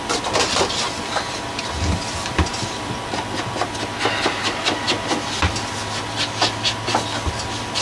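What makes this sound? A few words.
ink pad on paper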